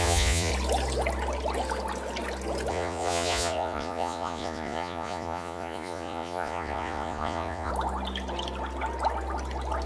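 Bath water splashing and trickling in a tub as hands scoop and work water over a small dog. A louder pouring hiss stops about three and a half seconds in, leaving small splashes and drips over a steady low hum, and the sound cuts off suddenly near the end.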